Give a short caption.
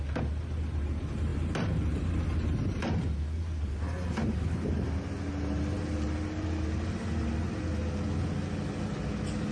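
Bulldozer's diesel engine running steadily.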